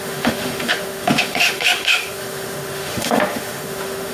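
Boning knife scraping and clicking against a plastic cutting board in short strokes as leftover fat is trimmed off a chicken breast, with a louder knock a little after three seconds.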